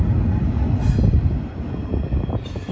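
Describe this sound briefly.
Double-stack intermodal freight cars roll past close by with a heavy rumble of wheels on rail, broken by brief high wheel squeals.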